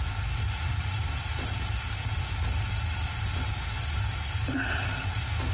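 Gas furnace burners firing with a steady hiss over a low rumble, the circulating blower not running: the owner says the blower seems to have quit. One short faint sound comes shortly before the end.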